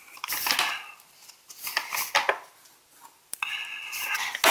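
Small paintbrush scraping wood glue along the slots of laser-cut wooden box panels in short scratchy strokes, with a sharp knock near the end.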